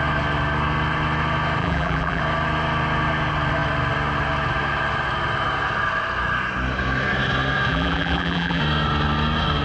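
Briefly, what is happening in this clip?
Snowmobile engine running steadily while under way.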